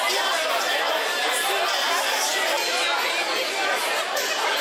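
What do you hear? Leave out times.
Crowd chatter: many diners talking at once at banquet tables, a steady hubbub of overlapping conversation in a large hall.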